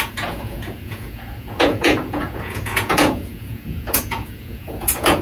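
Irregular light clicks and taps as wire-nut-capped wires are pushed and tucked into an LED panel light's metal junction box.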